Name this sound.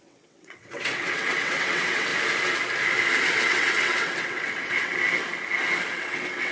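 model locomotive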